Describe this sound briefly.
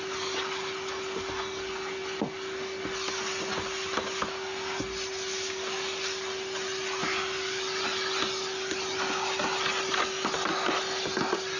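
Vacuum cleaner running with a steady motor whine.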